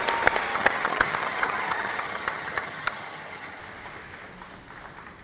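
Crowd applauding, with sharp claps from people close by; the applause dies away steadily and has almost stopped by the end.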